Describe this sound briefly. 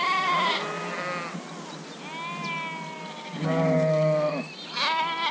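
Sheep bleating: about five wavering calls in a row.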